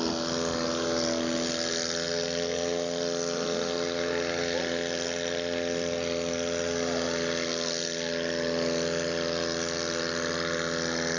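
Competition pulling tractor's engine held at full throttle during a pull, running at a steady high pitch without letting up.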